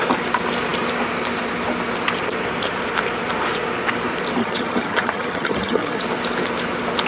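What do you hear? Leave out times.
Close-up eating sounds of leftover pizza being bitten and chewed: scattered small crunches and mouth clicks.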